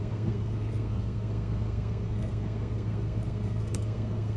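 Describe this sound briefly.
A steady low hum fills the room, with faint clicks and mouth sounds of someone chewing and pulling apart a fried chicken wing.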